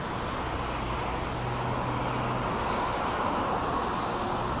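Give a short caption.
Steady road noise of a car driving on an expressway.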